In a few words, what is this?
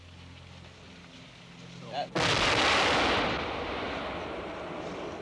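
explosion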